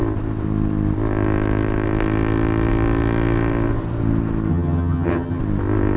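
KTM Duke motorcycle's single-cylinder engine running steadily under way, heard from the rider's seat. Its pitch dips briefly twice, near the start and again about five seconds in.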